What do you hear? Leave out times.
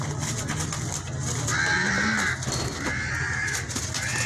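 Pigeons cooing, low and repeated, with short flutters and scuffs as a lotan roller pigeon tumbles over and over on a concrete floor.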